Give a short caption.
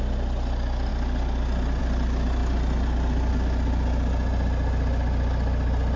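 MEP-802A 5 kW military diesel generator set running steadily, warming up after a cold crank before any load is switched over.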